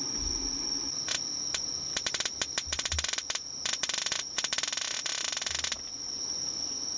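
Electric fly-swatter racket zapping an insect: two sharp snaps about a second in, then rapid crackling bursts of arcing that stop about five and a half seconds in. A steady high insect trill goes on underneath.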